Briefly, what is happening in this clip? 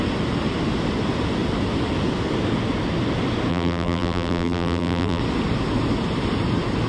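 Steady rush of river water pouring over a low-head dam and churning against the wall below it.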